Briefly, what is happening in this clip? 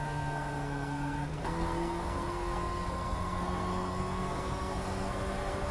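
Suzuki GSR 750's inline four-cylinder engine running under way at a steady speed.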